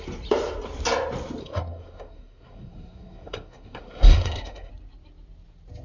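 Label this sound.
livestock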